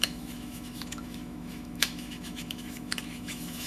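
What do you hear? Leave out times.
Small items of cosmetic packaging being handled and opened by hand: faint scratching and rustling with scattered sharp clicks.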